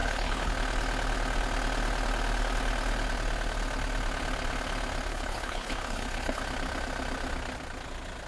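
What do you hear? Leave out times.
Delivery van engine and tyres on a dirt road with birds chirping.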